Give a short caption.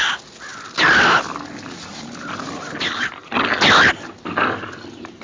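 Coyote and ringtail fighting.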